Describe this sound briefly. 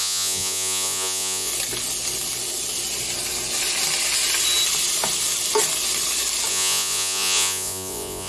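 A strip of pork frying in oil in a nonstick pan on an induction cooker.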